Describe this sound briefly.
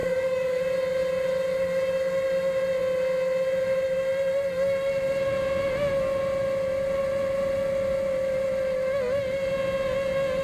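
FPV racing quadcopter with four 2205 2300 kV brushless motors on a 4S LiPo battery, in flight: a steady propeller whine that wavers briefly in pitch a few times with throttle corrections.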